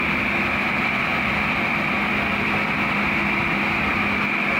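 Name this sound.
background hiss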